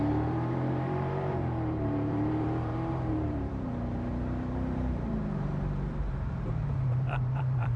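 Mercedes-Benz SL500's V8 accelerating, heard from the open-top cabin with wind noise: the engine note climbs, drops at an automatic-transmission upshift about one and a half seconds in, climbs again, drops at a second upshift about three and a half seconds in, then settles lower as the car eases off. The owner judges these shifts of the freshly repaired 722.9 seven-speed automatic better, though still not right.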